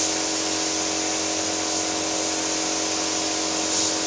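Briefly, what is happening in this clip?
Compressed-air paint spray gun spraying car paint onto a body panel: a steady hiss of air and atomised paint, over a steady hum.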